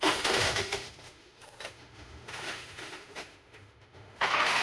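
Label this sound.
coin pusher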